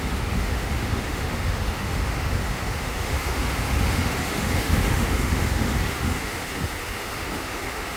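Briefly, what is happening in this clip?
Small waves lapping and washing in over the shallows at the shoreline, a steady hiss of moving water.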